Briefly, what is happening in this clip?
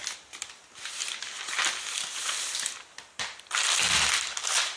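Plastic shipping mailer bag crinkling and rustling in irregular bursts as a shoebox is worked out of it.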